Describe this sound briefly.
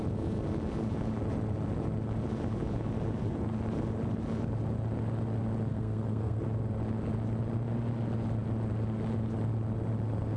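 Small multirotor drone's electric motors and propellers running steadily in flight, a loud, even buzzing hum whose pitch shifts slightly now and then.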